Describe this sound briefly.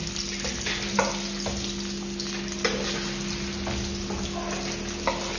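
Paneer cubes sizzling gently in coconut oil in a nonstick frying pan on a lowered flame, with a metal spatula scraping and clicking against the pan as the browned cubes are lifted out. A steady low hum runs underneath.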